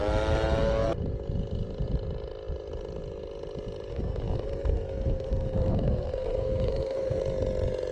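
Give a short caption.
Radio-controlled model airplane's engine running with a steady note.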